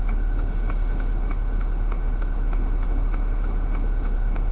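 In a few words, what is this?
turn signal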